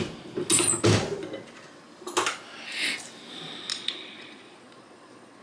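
A few sharp clicks and knocks from a brass 45-70 case being worked at the reloading press to flare its mouth, the loudest about half a second in, then quiet for the last couple of seconds.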